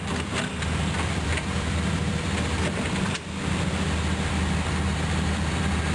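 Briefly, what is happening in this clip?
Diesel engines of a Komatsu PC200 excavator and a SANY rotary drilling rig running steadily under work.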